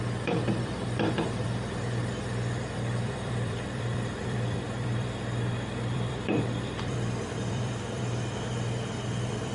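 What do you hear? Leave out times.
Steady low hum of a rolled-ice-cream machine's cold plate.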